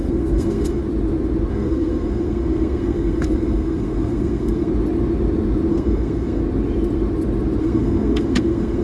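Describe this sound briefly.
Steady low rumble of a car driving at road speed, engine and tyre noise heard from inside the car, with a few faint clicks.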